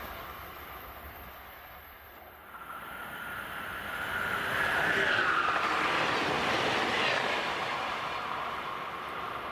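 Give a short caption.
Amtrak train with private passenger cars passing at speed.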